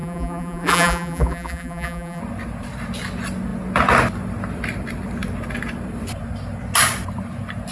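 Three sharp metallic knocks about three seconds apart, each ringing briefly, as a steel screwdriver works against the dented sheet-metal capacitor cover on a small electric motor's casing, over a faint low hum.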